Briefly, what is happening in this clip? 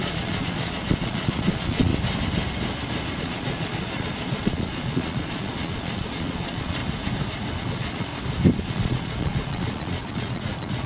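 Steam hissing as it escapes around the small engine of a propane-fired steam launch while its valves are worked, with a few sharp clicks and knocks.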